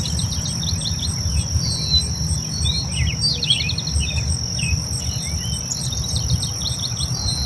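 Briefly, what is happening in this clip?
Outdoor nature ambience: many short bird chirps and calls scattered throughout, over a steady high-pitched insect drone and a fast, evenly pulsing insect trill, with a low rumble underneath.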